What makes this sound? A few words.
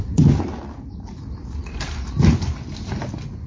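wire shelf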